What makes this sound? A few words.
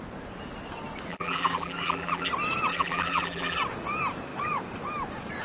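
bird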